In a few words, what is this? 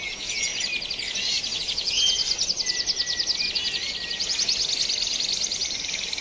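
birds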